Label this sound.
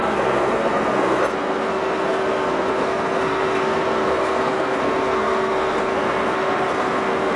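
locomotive engine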